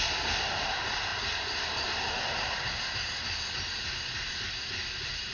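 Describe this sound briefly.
BNSF freight train of covered hopper cars rolling past.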